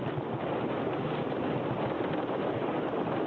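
Intamin wooden roller coaster train running along its wooden track, its wheels giving a steady noise, with wind on the microphone from the ride's speed.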